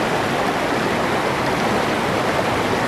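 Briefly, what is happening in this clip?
Creek water rushing over rocks in a small riffle, a steady, even rush.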